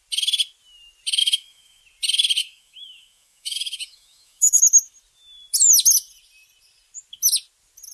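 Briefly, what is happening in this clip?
Crested tit calling.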